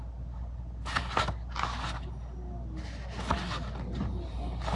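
Paper pages of a paperback book being leafed through, rustling in several short bursts.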